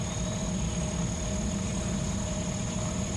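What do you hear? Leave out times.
Insects droning steadily at a high pitch in summer woods, over a low steady rumble.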